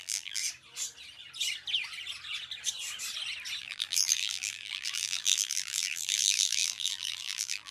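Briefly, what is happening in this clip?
A flock of budgerigars chattering and warbling without pause.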